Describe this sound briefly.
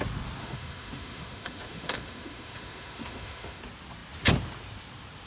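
MAN TGX truck's cab door being opened and shut.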